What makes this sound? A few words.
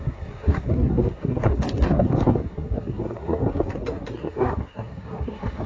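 wind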